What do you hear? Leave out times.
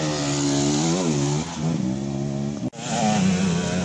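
Racing motorcycle engines revving up and down repeatedly as bikes lap a track.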